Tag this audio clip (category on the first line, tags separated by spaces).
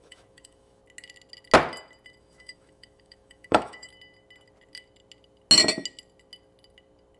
Sound effects > Objects / House appliances
clink counter glass glasses ice